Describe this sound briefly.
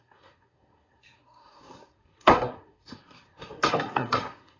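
Close mouth sounds of a man eating rice, boiled vegetables and crispy fried scad (galunggong) by hand: steady chewing and smacking with short crunches.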